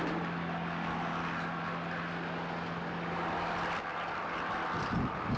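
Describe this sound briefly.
Loud, steady engine drone with a constant low hum.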